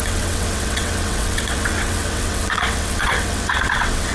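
Computer keyboard keystrokes: a few faint taps, then a quick run of keystrokes from about two and a half to four seconds in as a number is typed into a field, over a steady low electrical hum.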